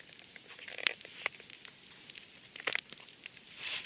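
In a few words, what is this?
campfire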